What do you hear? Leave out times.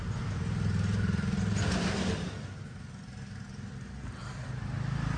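Steady road traffic from the street outside, with vehicles passing and swelling louder now and then, mixed with scattered knocks and scrapes of someone climbing down a ladder from a loft.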